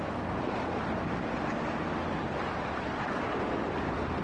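Steady rushing roar of a distant jet airliner climbing out after takeoff, mixed with wind on the microphone.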